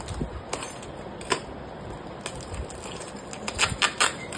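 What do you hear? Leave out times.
Scissors snipping and hands pulling thin plastic wrapping off a clear plastic box, giving sharp crinkles and clicks at irregular moments.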